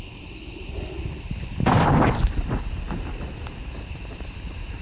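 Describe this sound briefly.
Crickets trilling steadily at a high pitch.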